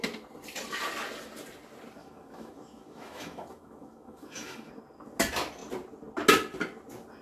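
Clinks and knocks of a stainless steel cup and a plastic blender jug being handled, with juice poured from one into the other. A sharp knock comes at the start, and the two loudest knocks come about a second apart after the middle.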